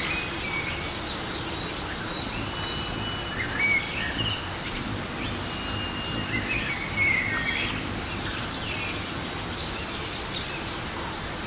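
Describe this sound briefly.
Recorded forest ambience from a relaxation-sounds app: birds chirping and whistling over a steady background hush.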